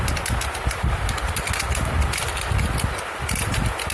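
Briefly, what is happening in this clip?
Plastic fidget toys, including spiky sensory balls, clicking and rattling irregularly as they are handled and rummaged in a plastic storage box.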